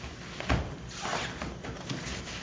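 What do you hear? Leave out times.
Nylon kayak sprayskirt rustling and swishing as hands work the fabric and grab loop over the cockpit rim.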